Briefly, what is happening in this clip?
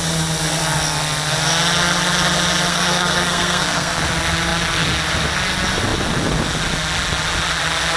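XAircraft X650F quadcopter's electric motors and propellers buzzing steadily, heard from the camera on board, the pitch rising and falling as the throttle changes.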